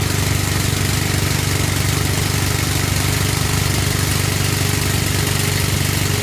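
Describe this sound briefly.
Excavator-mounted hydraulic rock drill (Word Rock Drills EX 120) drilling into rock, its hammering mixed with the steady run of the excavator's engine and hydraulics.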